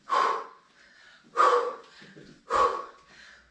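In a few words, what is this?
breathing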